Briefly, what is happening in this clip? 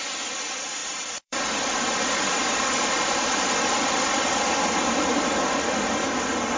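Steady rush of falling water from a small waterfall spilling over mossy travertine rock.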